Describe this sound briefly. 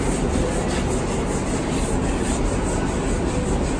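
Wax polish being rubbed back and forth over a metal table top with a gloved hand and pad, an even scrubbing swish. The wax is a release coat so the fiberglass laid on it later will not stick.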